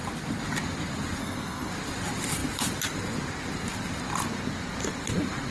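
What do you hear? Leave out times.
Giant panda chewing bamboo, with sharp crunches and snaps of the stalks and leaves.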